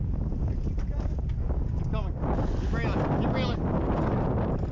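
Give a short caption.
Wind buffeting the microphone on a boat at sea, over a steady low rumble of the boat and the water.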